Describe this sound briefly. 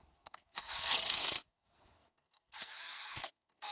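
Cordless impact driver running in the oil pan bolts: many short trigger bursts.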